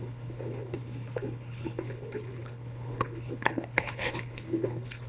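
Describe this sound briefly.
Crispy Jollibee fried chicken being chewed and pulled apart by hand: irregular crunches and crackles of the breading, close to the microphone, over a steady low hum.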